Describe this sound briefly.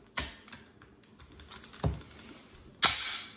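Hand pop-rivet tool squeezed again and again as it sets rivets joining pouch-cell tabs to a connector board: a series of sharp metallic clicks and snaps.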